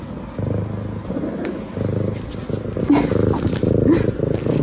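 F2 Savannah cat purring close up in low rumbling waves, with two short pitched chirps about three and four seconds in, the second rising.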